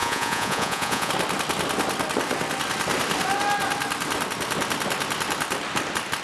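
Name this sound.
paintball marker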